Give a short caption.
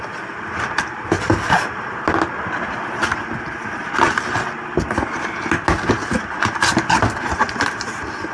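Cardboard shipping box being opened by hand: packing tape worked loose at the seam, flaps pulled open and crumpled brown packing paper crackling, in irregular sharp cracks and crinkles.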